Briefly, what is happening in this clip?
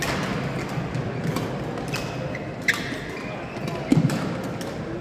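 Badminton rackets striking shuttlecocks: scattered sharp pops.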